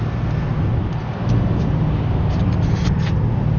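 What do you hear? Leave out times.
Cordless driver whirring in several short bursts as it runs screws in or out of a metal equipment panel, over a steady low machinery hum.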